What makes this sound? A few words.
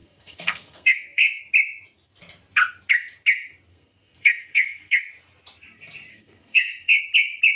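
bulbul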